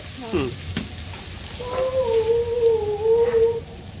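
Sliced shallots sizzling in hot oil in an aluminium pot over a wood fire. From about two seconds in, a steady pitched tone is held for about two seconds over the sizzle.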